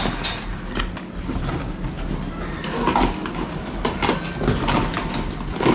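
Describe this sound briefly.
Crisp fried karanjis (stuffed pastries) being dropped and packed by hand into plastic storage tubs.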